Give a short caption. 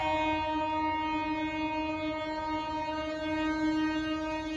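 Horn of an approaching Indian Railways electric locomotive.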